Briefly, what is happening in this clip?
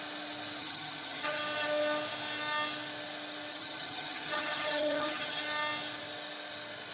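CNC router spindle running at high speed, its bit carving a row of rounded beads into a wooden board. A steady whine.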